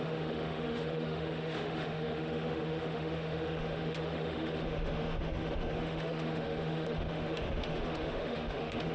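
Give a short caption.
A steady mechanical hum at a constant pitch.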